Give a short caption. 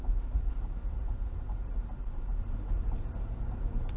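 Car driving on a wet road, heard from inside the cabin through a dashcam: a steady low rumble of engine and tyres on wet pavement.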